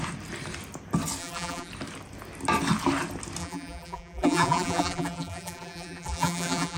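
Spoon stirring and tossing chopped pickle vegetables in a steel pan, mixing in the vinegar, in irregular scraping strokes. There is one sharp knock of the spoon against the pan about two and a half seconds in.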